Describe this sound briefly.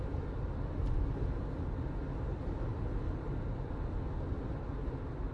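A car driving: a steady, deep hum of engine and road noise.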